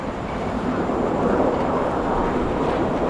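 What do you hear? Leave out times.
Airbus A350-900 jet airliner passing by, its Rolls-Royce Trent XWB engines making a steady rushing jet noise.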